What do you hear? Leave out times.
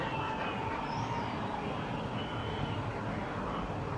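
Steady outdoor background noise with a few faint, high chirping calls.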